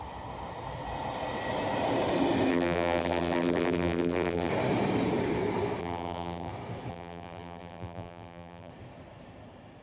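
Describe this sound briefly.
An electric passenger train passes, its rumble building to a peak and fading away. After an abrupt cut, a long freight train of open wagons and tank wagons approaches and rolls by steadily with clickety-clack wheel noise and a few steady ringing tones over the rumble.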